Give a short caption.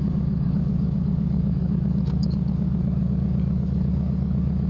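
DeHavilland DHC-2 Beaver's Pratt & Whitney R-985 Wasp Junior radial engine and propeller, heard from inside the cockpit.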